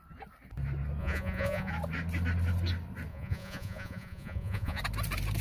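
A steady low droning hum, weakening about three seconds in and returning near the end, with light rustling and clicking over it.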